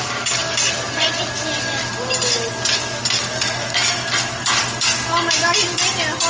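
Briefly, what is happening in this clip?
Two metal teppanyaki spatulas scraping and tapping on a hot steel griddle as fried rice is pushed and patted into a mound, with many quick clicks and scrapes over the steady sizzle of the rice and a constant low hum.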